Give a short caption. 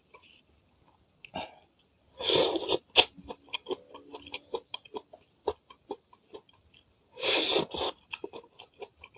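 Close-miked chewing of food.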